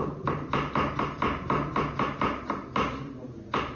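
Kitchen knife slicing a tomato on a wooden cutting board, the blade knocking the board in a quick even rhythm of about four strokes a second. The strokes pause briefly about three seconds in, then pick up again.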